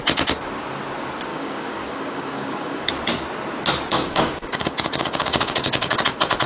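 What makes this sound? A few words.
hammer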